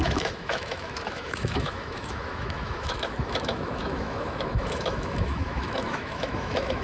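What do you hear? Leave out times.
Bicycle rattling and clicking as it rides along a paved road, over a steady rush of tyre and wind noise.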